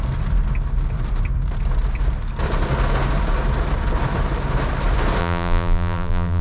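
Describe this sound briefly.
Rain pattering on a moving Suzuki Alto, heard from inside the cabin over the steady low hum of its engine and tyres on a wet road.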